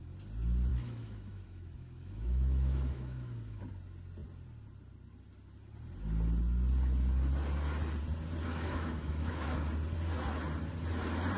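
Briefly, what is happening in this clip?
BAIC BJ40 SUV engine revved in two short blips.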